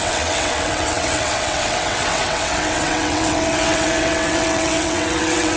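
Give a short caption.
Screw-type oil expeller running under load, its electric drive and pressing screw giving a steady mechanical drone with a strong low hum.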